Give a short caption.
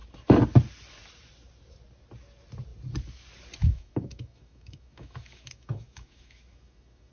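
Workpro utility knife cutting through material in short scraping bursts, between sharp knocks and clicks as the knife and material are handled.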